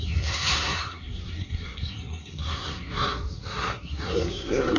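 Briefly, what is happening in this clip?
Songbirds chirping and singing, many short gliding calls, over a steady low outdoor rumble.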